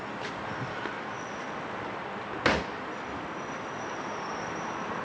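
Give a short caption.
Steady traffic and street noise around a station at night.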